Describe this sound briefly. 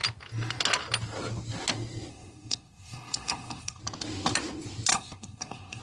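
Irregular sharp metallic clicks and clinks of a socket wrench being fitted over and turned on a newly installed engine warm-up sensor screwed into the engine.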